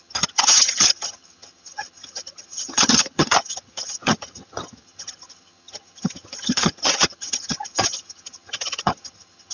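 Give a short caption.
Floor sweeping with a broom and plastic dustpan.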